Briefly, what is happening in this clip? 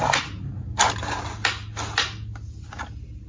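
A toy train engine being pushed by hand over plastic toy track and a turntable: irregular rattling and clicking of wheels and plastic parts.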